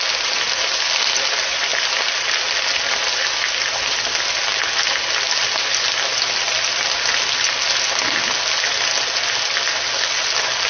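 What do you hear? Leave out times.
Sliced potatoes, onions and green peppers sizzling in a frying pan: a steady crackling hiss full of tiny pops.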